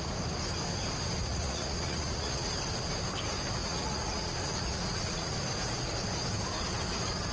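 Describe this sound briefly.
Steady high-pitched chorus of insects, several even droning bands that run without a break, over a constant low rumble.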